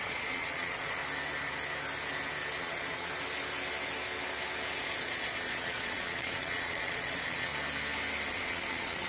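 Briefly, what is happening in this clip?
Knee-type CNC milling machine with an end mill cutting an aluminum block: steady spindle hum under a high hiss from the coolant spray.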